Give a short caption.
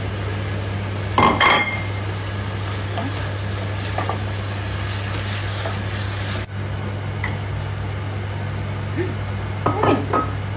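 Diced chicken and turkey frying in a stainless steel pot with onion, a steady sizzle under a low hum.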